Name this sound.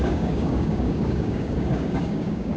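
subway train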